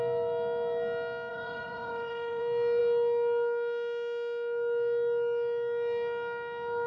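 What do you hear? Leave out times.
Federal Signal 508-128 rotating outdoor warning siren sounding a steady, unwavering Alert tone, swelling and fading as the horn turns toward and away.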